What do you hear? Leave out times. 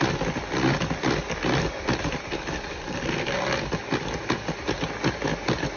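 Electric hand mixer running steadily, its two wire beaters whisking cake batter in a bowl, with a dense rattle and scrape of the beaters against the bowl.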